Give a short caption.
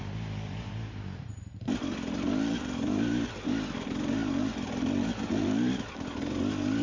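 Enduro dirt bike engines revving up and easing off while riding over rough off-road ground.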